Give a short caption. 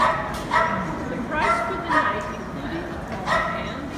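A dog barking repeatedly in short, high barks.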